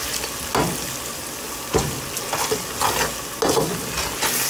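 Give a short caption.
Whole and ground spices frying and sizzling in hot oil as they go into the tempering, stirred with a metal slotted spoon that clinks and scrapes sharply against the pan at irregular intervals.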